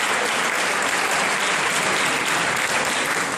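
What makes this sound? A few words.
applause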